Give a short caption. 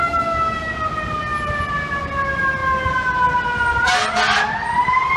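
Fire engine siren wailing as an FDNY engine passes. Each wail rises quickly.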